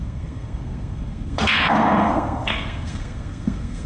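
A snooker shot: the cue tip strikes the cue ball, which rolls across the cloth for about a second and clicks sharply into a red. A soft thud near the end is the red dropping into a pocket.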